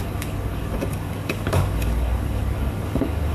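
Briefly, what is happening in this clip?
Scattered light clicks and taps from handling an opened iPhone 6 and its display on a work mat.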